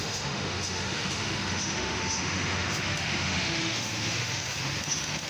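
Stick (arc) welding: the arc crackling and sizzling steadily as the electrode is run, with a steady low hum underneath.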